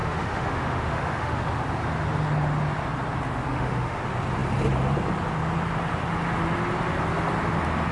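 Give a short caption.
Heavy diesel engines running steadily: a low drone whose pitch steps up and down, with faint gliding whines in between.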